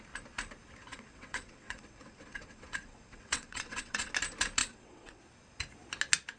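Vintage Meazzi hi-hat stand's pedal and spring mechanism clicking and rattling as it is worked, in scattered metallic ticks that bunch into quick clusters about halfway through and again near the end. It is the rattle that the restorer has been trying to damp with felt washers and lighter spring tension.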